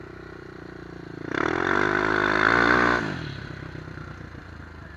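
Single-cylinder four-stroke engine of a 2003 Honda 400EX ATV with a White Bros exhaust, running along a dirt trail. About one and a half seconds in it revs up loudly for under two seconds, then drops back to a steady run as the throttle is eased off. A short sharp noise comes near the end.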